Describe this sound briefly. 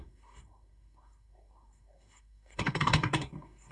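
Stiff paint brush scrubbing paint stripper onto a painted steel tin lid: a few light clicks of handling.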